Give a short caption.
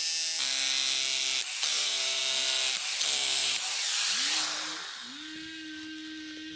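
Corded electric jackhammer fitted with a shovel blade, chiselling into the soil around a small tree's root ball.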